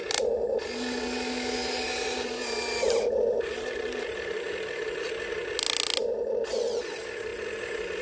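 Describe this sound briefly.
Radio-controlled excavator's electric motors and gears whining steadily.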